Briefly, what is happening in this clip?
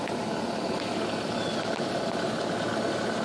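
A steady mechanical hum, like an engine running.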